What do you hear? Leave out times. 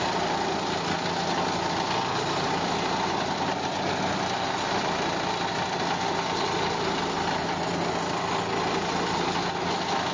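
Mini rice thresher running steadily, its small engine driving the threshing drum and double blower while rice straw and chaff are blown out of the outlet. An even, unbroken machine sound with no let-up.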